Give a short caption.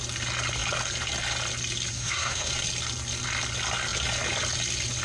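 Water sloshing and splashing inside a washing machine drum as the wet clothes churn.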